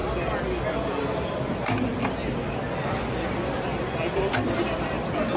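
Two sharp metallic clicks about two and a half seconds apart, with a fainter one near the end: a control handle on an EMD (General Motors Electro-Motive Division) diesel locomotive control stand clicking through the notches of its quadrant. Steady hall noise underneath.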